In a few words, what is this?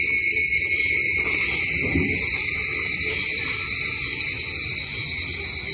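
insects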